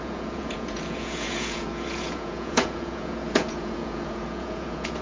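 GE 5,000 BTU window air conditioner running with a steady hum. There is a brief rustle about one and a half seconds in, then two sharp clicks a little under a second apart.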